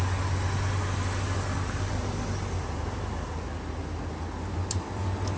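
A car driving: a steady low rumble of engine and road noise, with a short click about four and a half seconds in.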